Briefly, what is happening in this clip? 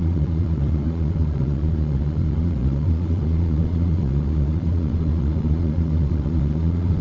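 Steady, loud cabin rumble of a Boeing 777-200 on approach with its flaps extended: engine and airflow noise heard from inside the cabin.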